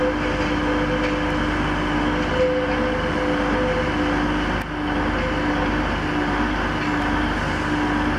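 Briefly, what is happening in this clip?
Class 144 Pacer diesel railbus running through the station, its underfloor diesel engine giving a steady drone.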